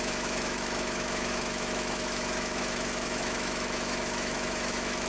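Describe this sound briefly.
Steady, unchanging motor whir with a constant hum, the running noise of a film projector playing silent home-movie film.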